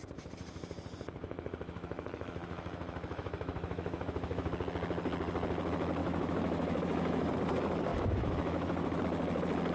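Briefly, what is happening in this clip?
Helicopter starting up, its rotor chopping in a fast even beat that grows steadily louder.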